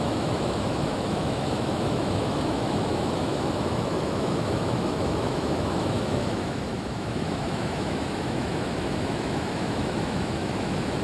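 River rapids rushing steadily, a constant wash of white water, briefly a little quieter about halfway through.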